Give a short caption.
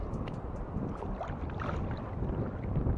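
Wind rumbling on the microphone over the wash of the sea around the wader.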